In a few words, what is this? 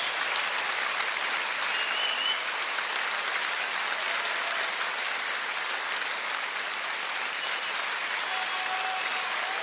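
audience applause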